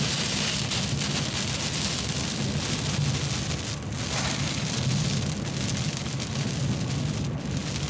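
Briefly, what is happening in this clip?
Heavy rain hitting the roof and windshield of a 1985 Cadillac Cimarron, heard from inside the cabin while driving, as a dense, steady hiss. A low drone of tyres on the wet road and the engine runs underneath.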